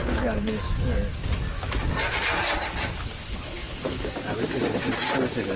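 Burger patties frying on a hot grill: steady sizzling with a few sharp clanks.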